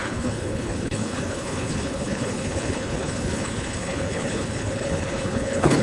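Woodworking machinery running with a steady mechanical hum and a faint steady whine, then a sudden louder knock near the end.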